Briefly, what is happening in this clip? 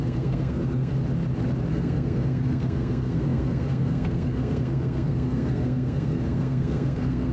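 ATR 42-600 turboprop airliner heard from inside the cabin while taxiing: the engines run steadily at taxi power, with the propellers' low, even drone.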